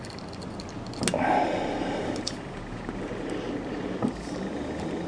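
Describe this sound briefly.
Utility knife blade slitting along a length of flattened nylon strimmer line held against a vise.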